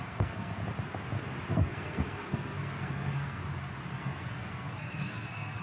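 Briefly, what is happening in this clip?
Room noise of a large church during communion.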